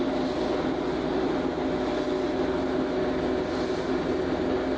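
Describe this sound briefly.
Gold-ore pilot plant machinery running steadily: a continuous mechanical noise with a few steady humming tones.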